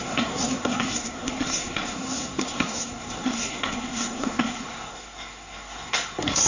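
Light metallic clicks and clinks from a metal lathe while a shaft held in a steady rest is checked against a dial test indicator, over a low steady hum. About six seconds in comes a louder, brief rattling clatter.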